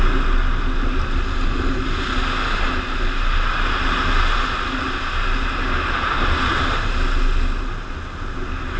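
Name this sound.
wind and waves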